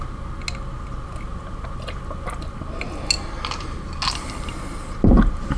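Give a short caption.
Small gulping and mouth clicks of someone drinking water from a glass.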